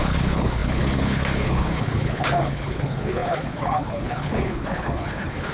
Zhongzheng Rd., 汐止區, .New Taipei City - Traditional markets